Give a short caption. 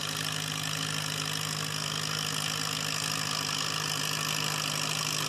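Farmall M pulling tractor's engine running hard under load, dragging a weight sled. The pitch holds steady for most of the run.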